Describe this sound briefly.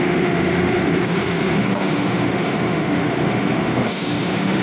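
Automatic car wash running: a steady hum of the machinery with water spraying as cloth curtains and brushes work over a car.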